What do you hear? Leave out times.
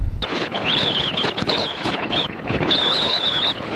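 Wind buffeting the camcorder's microphone on an exposed hilltop.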